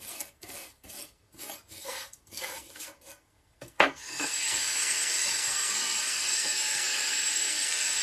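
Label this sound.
wire brush, vacuum cleaner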